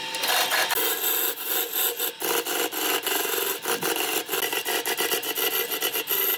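Turning chisel cutting into a segmented glued-up wooden blank spinning on a wood lathe, a rough scraping noise with many rapid ticks as shavings fly off. The cutting starts about half a second in, over the lathe's steady running.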